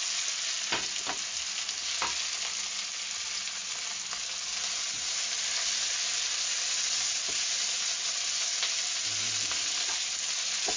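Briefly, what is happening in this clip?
Sliced onions sizzling in clarified butter in a wok, stirred with a wooden spatula that scrapes and knocks against the pan now and then.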